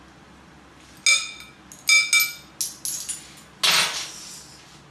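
A metal spoon clinking against a glass mixing bowl: several sharp, ringing taps in the first three seconds, then a short rustle about four seconds in.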